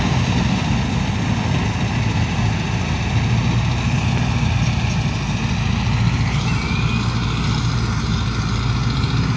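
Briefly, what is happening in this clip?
Massey Harris combine harvester running and threshing as it drives off across the field: a steady engine and machinery drone that slowly fades with distance.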